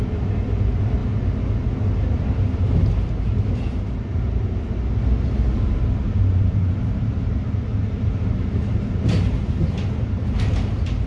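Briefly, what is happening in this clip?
City bus running, heard from inside the passenger cabin: a steady low engine and road rumble.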